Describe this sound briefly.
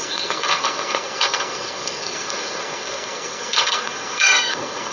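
Camp cooking gear being handled: scattered light clicks and knocks.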